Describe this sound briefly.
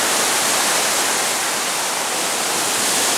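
Ocean surf breaking and washing up a sandy beach.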